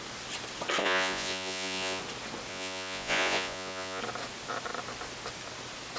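Paper envelopes rustling as a small stack of mail is shuffled through by hand, with two sharper paper rustles, about half a second in and again about three seconds in.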